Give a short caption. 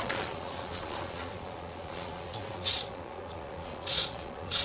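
Small metal clicks and taps of hand tools and wire terminals on a Polaris Sportsman ATV's starter solenoid as its cables are fitted, scattered and irregular.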